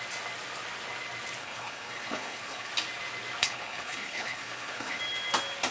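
Chicken frying in hot oil, a steady sizzling hiss. A few sharp clacks cut through it, with four louder ones close together near the end.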